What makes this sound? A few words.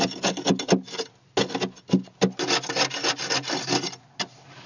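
digging hoe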